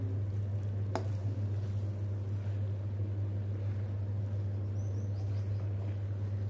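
A steady low hum under faint sizzling of a thick paneer butter masala gravy cooking in the pan, with one sharp click of the steel spatula against the pan about a second in.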